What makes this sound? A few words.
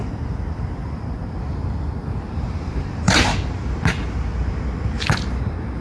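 basketball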